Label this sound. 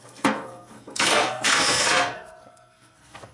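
impact driver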